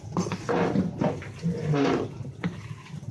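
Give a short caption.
Tap water running into a steel kitchen sink while metal utensils are washed and rinsed.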